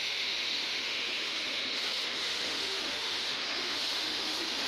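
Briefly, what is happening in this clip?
High-pressure water jet from a pressure washer spraying against a dump truck's tipped body and chassis.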